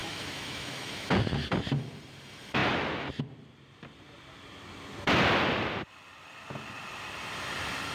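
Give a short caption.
Pneumatic cable insulation stripping machine cycling.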